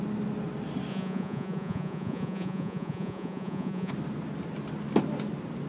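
Steady low machine hum on a construction site, with scattered light clicks and one sharp knock about four and a half seconds in.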